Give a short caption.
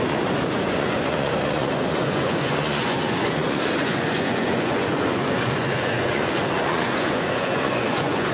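Norfolk Southern double-stack intermodal container train passing at speed: the loud, steady rumble of its well cars' wheels on the rails.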